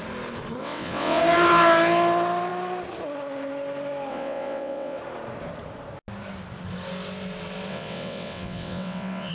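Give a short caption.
Rally cars on a gravel special stage, engines revving hard with gear changes.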